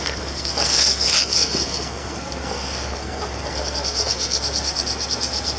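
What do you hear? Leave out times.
Spinning reel being wound during a lure retrieve: a fast, high whirring that pulses in and out.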